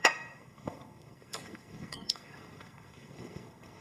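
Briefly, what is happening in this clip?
Metal fork or spoon clinking against small ceramic bowls.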